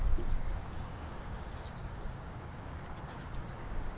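Outdoor river ambience: wind rumbles unevenly on the microphone, loudest at the start, with clusters of faint, quick, high bird chirps.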